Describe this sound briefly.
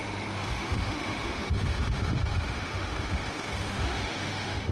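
Agaro portable oral irrigator's small pump motor running with a steady high whine while its water jet is used in the mouth.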